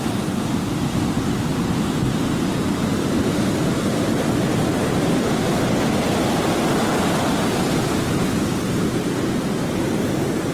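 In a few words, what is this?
surf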